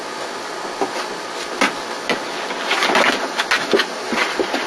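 Four-week-old German Shepherd puppies at play, heard as scattered light clicks and taps, with a denser flurry about three seconds in.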